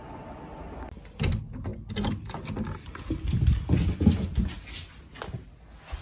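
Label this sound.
footsteps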